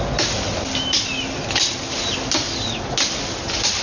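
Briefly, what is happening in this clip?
Leafy branches rustling and shaking as they are pulled and cut from a tree.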